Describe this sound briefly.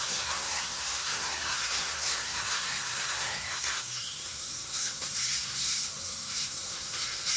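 Electric nail drill running continuously, its small motor buzzing as the bit grinds the sharp corners off cured UV-resin earrings.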